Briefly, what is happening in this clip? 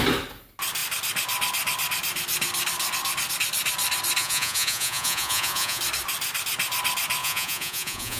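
Fine wet sanding of a mosaic Damascus steel hammer head.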